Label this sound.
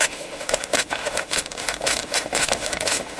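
drill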